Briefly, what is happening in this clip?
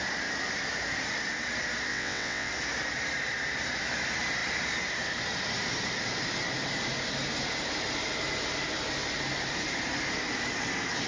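Cummins ISX15 15-litre inline-six diesel running steadily on an engine test stand, with a steady high whine above the engine note.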